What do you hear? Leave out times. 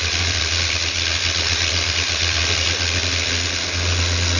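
Narrow-gauge steam locomotive hissing steadily over a low hum.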